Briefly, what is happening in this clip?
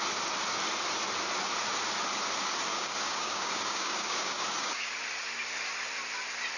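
A tour boat's engine running with a steady drone, over rushing water from the wake. The sound changes abruptly several times.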